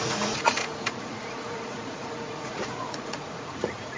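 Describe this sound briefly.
Steady low background hum with a few light clicks and rustles from hands working upholstery strings through a sofa's foam and fabric cover.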